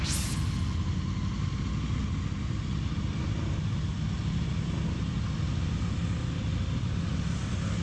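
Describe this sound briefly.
Motor scooter and motorcycles riding in a line at low speed, their engines running as a steady low rumble heard from the rider's own Honda ADV 150 scooter.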